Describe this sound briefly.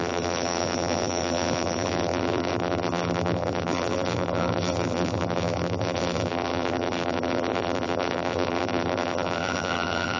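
Glacier Express train running on metre-gauge track, heard from on board: a steady rolling rumble of the wheels on the rails.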